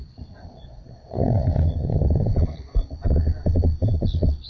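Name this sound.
wind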